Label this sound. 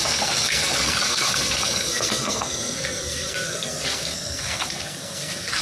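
oil pouring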